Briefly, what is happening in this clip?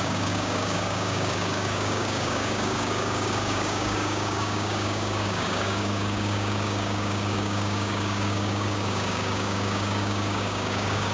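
Multi-purpose chopper-shredder machine running steadily while shredding green plant material, a constant low hum with a few faint clicks.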